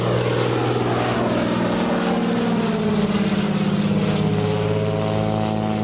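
De Havilland Beaver floatplane's Pratt & Whitney R-985 radial engine and propeller running as it flies low overhead. The pitch drops about one and a half seconds in as it passes, then holds steady and lower.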